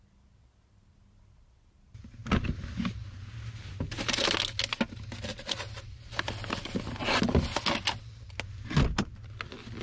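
A cooler box lid being opened and food packs and a plastic bento container handled: a run of knocks, clicks and plastic rustling starting about two seconds in, over a low steady hum.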